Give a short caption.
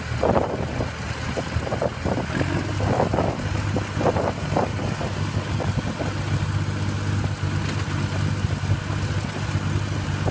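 Small crawler dozer's engine running steadily under load as the machine works up steel loading ramps onto a flatbed truck.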